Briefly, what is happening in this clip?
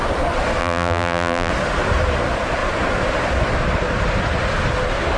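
Loud, steady rush of water and air over a rider sliding down an enclosed water slide.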